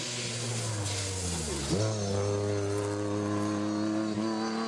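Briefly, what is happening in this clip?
Lancia Stratos HF's Ferrari-built V6 engine running hard.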